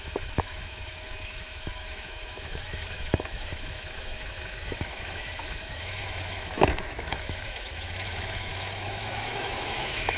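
Yamaha XT1200Z Super Ténéré adventure motorcycle riding over a rough dirt and gravel trail, heard through a bike-mounted camera as a steady hiss with scattered knocks and clicks as the bike jolts over the ground. It grows a little louder near the end as the bike reaches the paved road.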